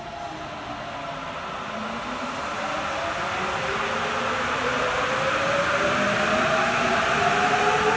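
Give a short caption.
Rubber-tyred Sapporo subway trains in an underground station.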